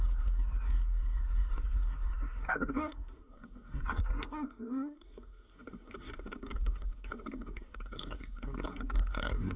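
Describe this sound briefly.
Off-road bike ridden along a rough woodland trail: rumble of wind on the microphone with clattering and knocks over the bumps, and a steady hum underneath.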